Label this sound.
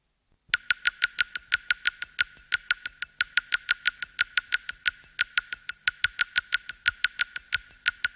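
chime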